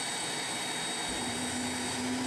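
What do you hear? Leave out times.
Boeing 737-500's CFM56-3 jet engine starting: a steady high whine throughout.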